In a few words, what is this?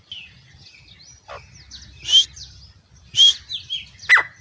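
grey francolin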